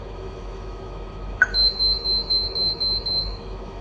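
A tap on the touchscreen, then the HOMSECUR HDK SIP(B19) video intercom's buzzer beeps seven times in quick succession, high-pitched. The beeps confirm that all fingerprint users have been deleted.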